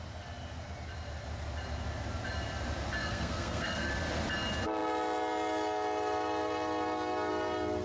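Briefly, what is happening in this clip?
Norfolk Southern freight locomotives (GE D9-44CW and ES44DC diesels) passing close by with a steady rumble of engines and wheels.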